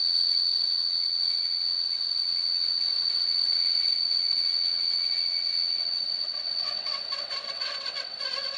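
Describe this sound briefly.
Passenger coaches' brakes squealing in one high steady tone as a locomotive-hauled train slows along the platform.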